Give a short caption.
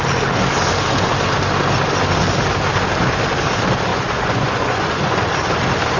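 A vehicle driving steadily: a constant low engine hum under a steady wash of road noise.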